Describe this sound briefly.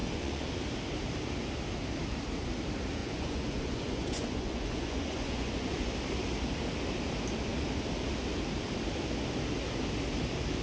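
Steady rushing of the Merced River, a tumultuous mountain stream in full flow, with a few faint ticks.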